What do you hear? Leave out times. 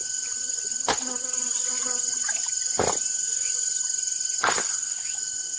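Steady high-pitched drone of forest insects.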